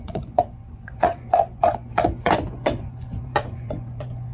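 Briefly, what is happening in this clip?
Metal spoon clicking and scraping against a plastic blender cup and a glass mason jar as thick blended ice slush is spooned out.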